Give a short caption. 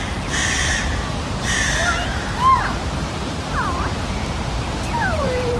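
A crow cawing.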